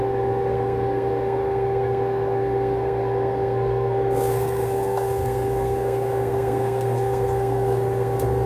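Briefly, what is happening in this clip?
Chopped garlic going into hot cooking oil in a pot.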